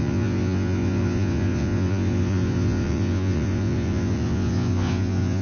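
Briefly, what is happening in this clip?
Aquarium pump humming steadily: a low, even electrical hum with overtones.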